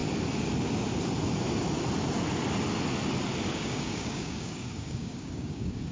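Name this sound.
ocean waves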